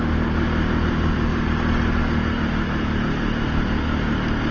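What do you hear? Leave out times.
ATV engine running at a steady cruising speed, heard from on board the machine, with a few short knocks from bumps on the dirt track.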